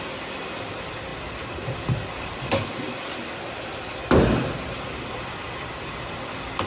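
Handling noises of a rechargeable handheld work light on a tool chest top: a few light clicks and knocks, with one louder thump about four and a half seconds in, over a steady background hiss.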